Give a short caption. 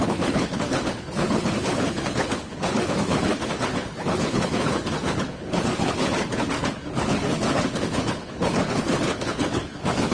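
Freight train of covered hopper cars rolling past close by, its steel wheels clattering on the rails in a loud, rapid, unbroken rattle.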